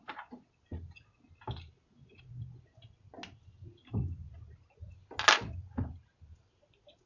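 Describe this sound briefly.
Irregular small clicks and taps of a plastic bottle cap being handled, with low knocks on the tabletop.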